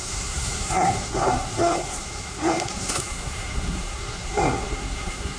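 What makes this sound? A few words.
dog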